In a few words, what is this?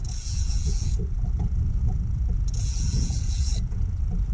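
fishing reel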